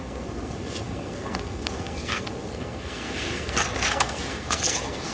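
A paper page of a softcover photobook being turned by hand and smoothed flat: a soft dry rustle with a few small slaps and clicks, mostly in the last two seconds.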